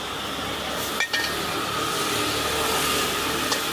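Two short, sharp metallic clinks about a second apart, like metal utensils or tins knocked together, over a steady background hiss.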